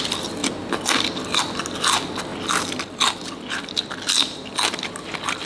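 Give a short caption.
Close-miked biting and chewing of crisp emping (melinjo-nut crackers).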